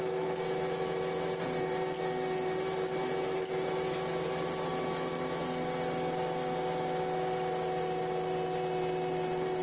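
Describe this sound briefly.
Cat 289D3 compact track loader's diesel engine and hydraulics running steadily at working speed, heard from inside the cab, with a steady whine over the engine drone as the machine grades dirt with its dozer blade.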